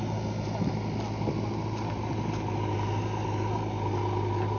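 Heavy diesel engine idling steadily, a low even drone.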